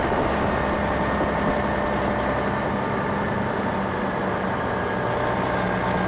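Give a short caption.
Detroit Diesel Series 60 diesel engine of a 2002 MCI D4000 coach, heard from the rear of the bus. It runs loudly and steadily.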